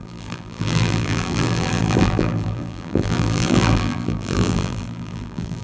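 1960s Eskimo (McGraw Edison) 12-inch box fan running: the rush of air from its four-wing metal blades and a low motor hum swell up about a second in and ease off toward the end, with a few light clicks.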